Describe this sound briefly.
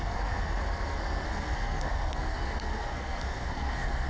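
Steady rain falling, a constant hiss with a low rumble beneath it and a few scattered sharp ticks.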